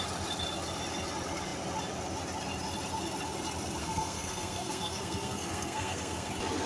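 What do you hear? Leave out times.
Tractor-powered wheat thresher with blower running steadily under load, a continuous mechanical drone over the low hum of the Massey Ferguson 375's diesel engine.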